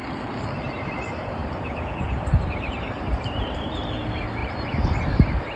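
Small birds chirping, short repeated calls over a low, uneven rumble.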